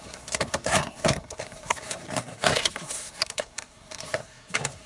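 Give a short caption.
Plastic centre-console and dash trim of a Honda Civic being worked loose by hand, with irregular clicks, knocks and creaks of panels and retaining clips throughout.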